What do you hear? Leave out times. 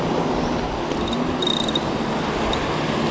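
Surf washing in with wind buffeting the microphone, a steady rushing noise.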